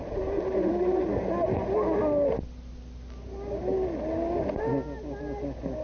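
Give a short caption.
Indistinct voices talking over a steady low hum, in two stretches with a lull between.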